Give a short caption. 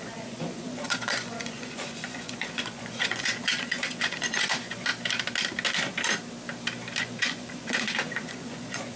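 Small clicks and snaps as fingers fold the retractable hardtop roof of a 1:18 scale Mercedes SL500 model and work its hinged trunk lid.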